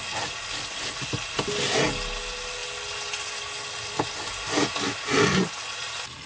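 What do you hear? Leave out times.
A chef's knife knocks a few times through leeks onto a wooden cutting board.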